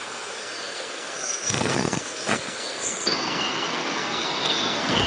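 Steady rush of a fast-flowing river, with a scatter of short, high bird chirps over it and a brief louder rustle about two seconds in.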